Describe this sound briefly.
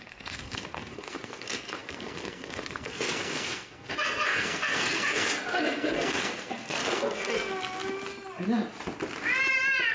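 Wrapping paper being torn and crumpled off a gift in several noisy rips, with voices talking in between.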